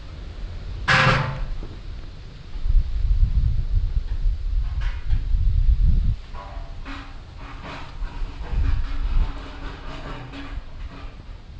roder, barn yard, milk charn
At a barn yard. A short recording of the sound of milk charns in the cow shed. Unfortunately some wind blows and a car passing by.
Roder, Bauernhof, Milchkannen
Auf einem Bauernhof. Eine kurze Aufnahme von dem Geräusch von Milchkannen in einem Kuhstall. Leider bläst ein frischer Wind und ein Auto fährt vorbei.
Roder, basse-cour, bidon à lait
Dans une basse-cour. Un court enregistrement du son des bidons à lait dans l’étable à vaches. Malheureusement, le vent souffle et une voiture passe.
Luxembourg